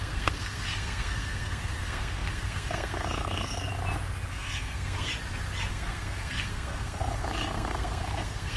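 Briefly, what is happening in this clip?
Steady low rumble with small birds chirping faintly.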